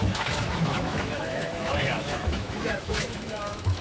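Indistinct voices of people talking and calling out on a fishing boat over a steady background of boat and wind noise, with a few short knocks.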